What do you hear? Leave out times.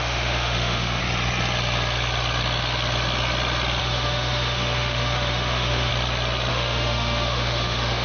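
Tractor diesel engine running steadily under a heavy load as it hauls a brick-laden trailer, so heavy that the tractor's front wheels lift off the ground. Its low, even drone holds at the same pitch and loudness throughout.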